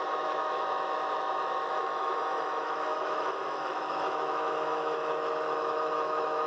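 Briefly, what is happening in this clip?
Homemade rotating-rod generator prototype running: a loud, steady whine with an even hum that holds one pitch throughout.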